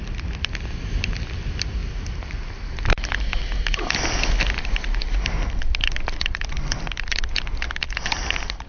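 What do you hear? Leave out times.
Water splashing around a surfboard in choppy waves, with a steady crackle of rain and spray striking the camera. Now and then a sharper, louder splash stands out.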